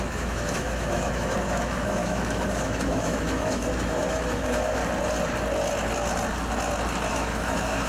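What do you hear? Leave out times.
HO-scale brass model steam locomotive, a New York Central 4-6-0, running along the track: its can motor and gear drive whir steadily, with faint ticking from the wheels and mechanism.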